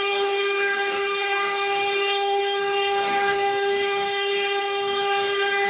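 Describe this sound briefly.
Spindle motors of a 12-spindle cylinder-engraving CNC router running at a steady speed: a constant high-pitched whine over a steady rushing noise.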